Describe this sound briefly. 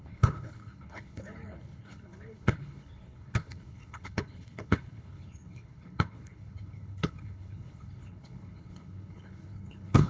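Basketball bouncing on concrete during a one-on-one game, sharp single bounces at irregular intervals, with a faint voice or two in between.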